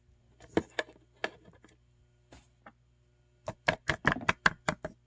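Hard plastic Littlest Pet Shop toy figure tapped against a tabletop, as when a figure is hopped or walked along. A few scattered clicks come first, then a quick run of about a dozen taps in the last second and a half.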